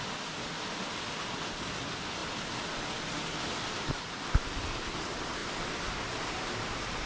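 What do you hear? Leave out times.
Steady rushing of river water, an even hiss with no change.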